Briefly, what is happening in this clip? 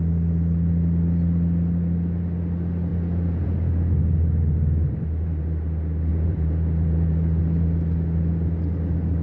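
Car engine and tyre noise heard inside the cabin, a steady low drone.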